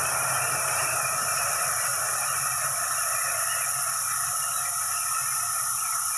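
Air-atomizing RA-C1 spray gun on a BYC-600 tablet coating machine hissing steadily as compressed air blows out a fine mist, with a low steady hum underneath.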